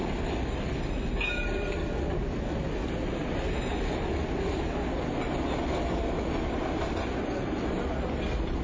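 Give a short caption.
A rail vehicle, a tram or funicular car, running along its track with a steady rumble. Scattered clicks come from the wheels and track.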